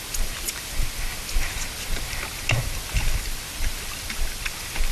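Small waves slapping against a skiff's hull in low, regular thuds about twice a second, with one sharp click near the middle.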